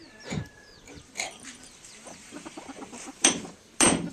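Hammer striking a steel hand chisel to chip concrete from a pillar: four sharp blows, the last two loudest. Hens cluck in the background.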